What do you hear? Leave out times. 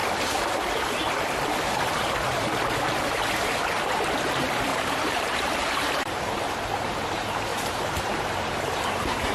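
Steady rushing noise like running water.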